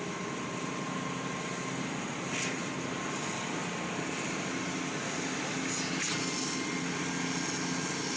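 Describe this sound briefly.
Construction machinery engine running steadily, with a few brief clicks over it.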